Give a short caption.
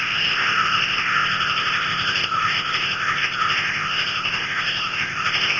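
Night chorus of small frogs, banded bullfrogs and crickets calling all at once: a dense, unbroken trilling with a steady low drone beneath it.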